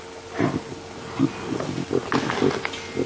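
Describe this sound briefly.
Lions growling at each other in short, irregular bursts while feeding together on a buffalo carcass.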